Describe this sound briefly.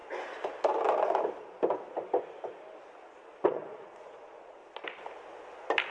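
Sharp, irregular clicks of pool balls knocking together and cue tips striking the cue ball on a pool table, with short spells of muffled background noise between them.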